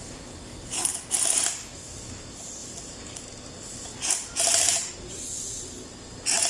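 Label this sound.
impact wrench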